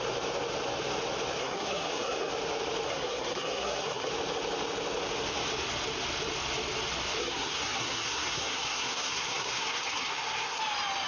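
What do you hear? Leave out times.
Pratt & Whitney R-4360 28-cylinder four-row radial aircraft engine running.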